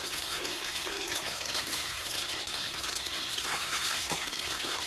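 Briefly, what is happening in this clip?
Shallow stream water trickling over rocks, with soft splashing as hands wash in a metal basin of soapy water set in the flow.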